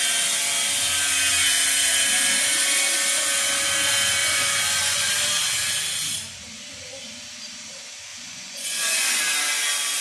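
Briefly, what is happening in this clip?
A machine running steadily, a hiss with a steady whine that PANN places among power tools.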